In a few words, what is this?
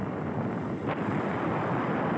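motorcycle ride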